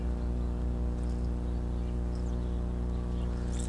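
A steady low hum with many evenly spaced overtones, unchanging in pitch and level, with one faint click at the very start.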